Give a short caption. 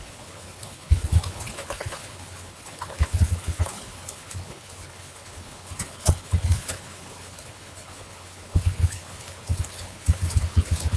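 Computer keyboard typing in about five short bursts of keystrokes.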